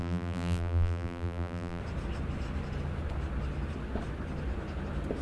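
Marker pen writing on a whiteboard: faint, short scratching strokes over a steady low hum.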